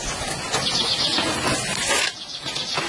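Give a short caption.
Rustling and scattered light knocks and creaks as a person climbs a bamboo ladder and settles into a palm-leaf hut.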